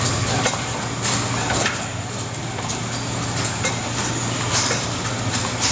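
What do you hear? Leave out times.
Stainless-steel rotary inside/outside bird washer running: a steady low machine hum under a constant hiss, with a few knocks and clanks.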